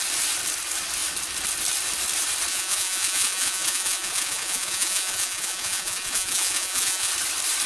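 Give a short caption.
Pyrotechnic cake sparkler candle burning: a steady fizzing hiss full of fast, fine crackles that never lets up.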